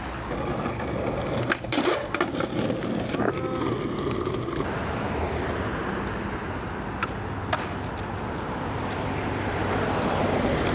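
Skateboard sounds: a few sharp clacks and knocks of the board in the first seconds, then a skateboard rolling on concrete, its wheels making a steady rumble with a couple of light clicks.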